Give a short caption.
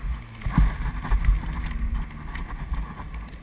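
Bicycle trailer rolling along pavement behind a bicycle: a steady low rumble and wind on the microphone, with irregular bumps and rattles from the trailer.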